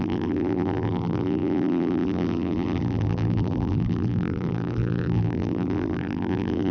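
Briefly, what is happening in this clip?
Yamaha YZ450F dirt bike's single-cylinder four-stroke engine under way on the trail, revving hard. The engine note climbs and falls over and over with the throttle.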